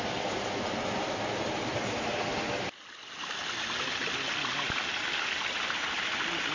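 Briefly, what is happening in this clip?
Water gushing steadily from a wooden chute into a round stone carpet-washing pool.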